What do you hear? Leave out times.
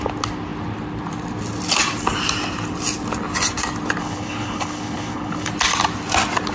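Plastic blister pack being pried and peeled off its cardboard backing card by hand: scattered crinkles, scrapes and sharp clicks of the stiff plastic.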